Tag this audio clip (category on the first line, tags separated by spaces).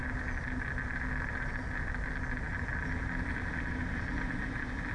Soundscapes > Nature
Dendrophone field-recording phenological-recording alice-holt-forest natural-soundscape nature sound-installation data-to-sound modified-soundscape artistic-intervention